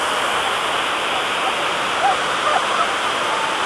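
Steady rushing of the 9/11 Memorial reflecting pool's waterfall, water pouring down the pool walls, with a few faint short sounds about halfway through.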